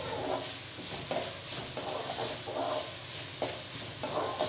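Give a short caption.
Metal spoon scraping and tapping against an aluminium kadai as chopped potato and onion are stirred in hot oil, with sizzling underneath. The strokes come irregularly.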